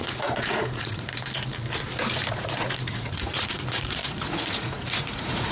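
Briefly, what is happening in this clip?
Irregular crinkling and crackling, made of many small sharp crackles scattered throughout, as something crisp is handled.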